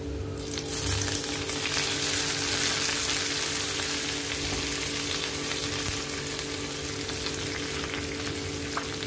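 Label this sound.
sizzling oil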